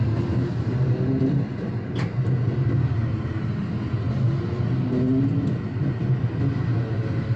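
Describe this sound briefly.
Bosch SMS30E02TR dishwasher running on its Eco programme: a steady low rumble with short, wavering farting noises now and then.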